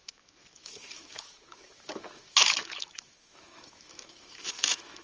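Water sloshing and splashing in short, irregular bursts, the sharpest about two and a half seconds in and again about four and a half seconds in.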